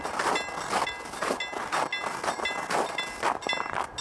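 Old-style Ericsson warning bell of a railway level crossing ringing in a steady rhythm, about two clanging strikes a second.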